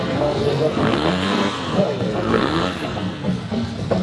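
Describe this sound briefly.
Enduro dirt bike engines revving in repeated short blips over an idle.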